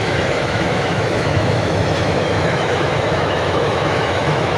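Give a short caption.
Loaded double-deck car-carrier freight wagons rolling past on the rails, a steady noise of wheels on track that does not change.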